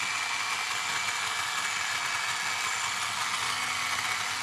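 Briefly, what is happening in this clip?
Toy desktop robot vacuum running: its small 3-volt motor spins the fan up through a gear train with a steady, high whirr and a constant low hum underneath. The robot drives across the table the whole time.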